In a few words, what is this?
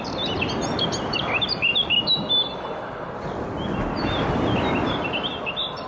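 waves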